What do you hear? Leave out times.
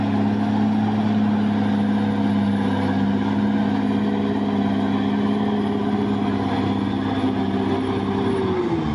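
Caterpillar D6R XL bulldozer's diesel engine running steadily as the machine pushes dirt.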